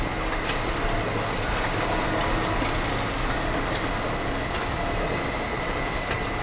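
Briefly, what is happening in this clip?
Factory machinery ambience: a steady mechanical din with thin high whining tones held throughout and occasional short knocks.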